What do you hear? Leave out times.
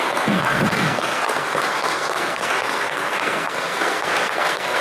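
Large audience applauding steadily, a dense patter of many hands clapping at once.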